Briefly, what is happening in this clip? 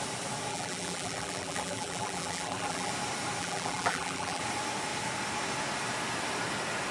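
Vacuum blower of a Schmalz Jumbo vacuum tube lifter running with a steady rushing hiss and a faint hum.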